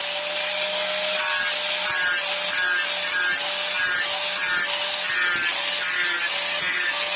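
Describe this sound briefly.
Electric angle grinder grinding and carving a block of wood without pause: a steady motor whine over the hiss of the disc abrading the wood.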